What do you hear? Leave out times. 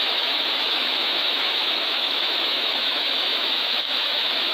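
Heavy tropical downpour: a steady, unbroken hiss of rain pouring onto trees, corrugated metal roofing and a flooded yard.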